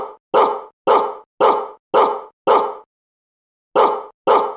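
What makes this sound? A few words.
dog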